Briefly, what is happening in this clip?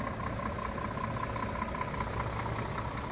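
Scania G450 truck's 13-litre inline-six diesel idling steadily, heard close to the engine, with a faint wavering whine over it for the first two-thirds.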